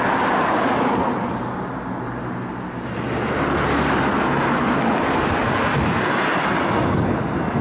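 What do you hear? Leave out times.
Low street ambience.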